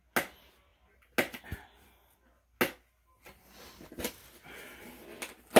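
Cardboard shipping box being handled and opened by hand: five sharp, irregularly spaced knocks, the loudest near the end, with soft cardboard rustling in the second half.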